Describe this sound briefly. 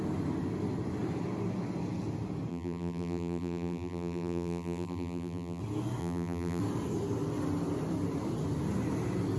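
A pack of dirt-track race cars running laps together.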